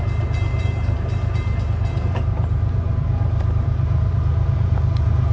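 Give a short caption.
CSX GE ES44AH diesel locomotive blowing its Nathan K5HL five-chime air horn in the grade-crossing pattern: long, long, short, long.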